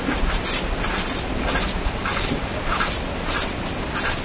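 Felt-tip marker tip scratching on paper over a clipboard, drawing small circles and spirals in short, quick, faint strokes, about two or three a second.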